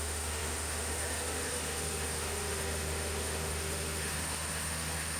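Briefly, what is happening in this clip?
Scania 13-litre XPI inline-six diesel race-truck engine running steadily under about 500 kW load on a test bench, with a steady high whine above the engine note.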